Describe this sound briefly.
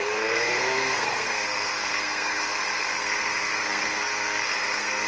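Pegasus Cyclone AX2000 microlight's Rotax 503 two-stroke engine and propeller running on the ground.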